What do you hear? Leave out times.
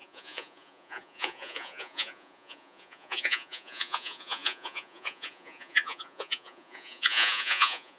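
Close-miked eating sounds.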